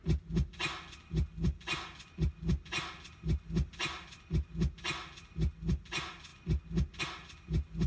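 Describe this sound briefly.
Korg Pa1000 keyboard playing a sampled rhythmic percussion loop through its speakers.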